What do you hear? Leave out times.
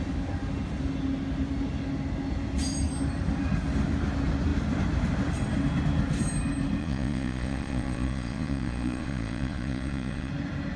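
Freight train of autorack cars rolling past close by at speed: a steady, loud rumble and rush of steel wheels on rail. Brief high-pitched wheel squeals cut in several times.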